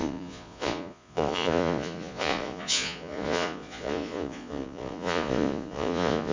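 Scraping, rubbing and knocking of sheet-metal dryer parts as a thermostat is worked by hand onto the heating element housing: irregular scraping strokes, with a sharper knock a little under one and a half seconds in.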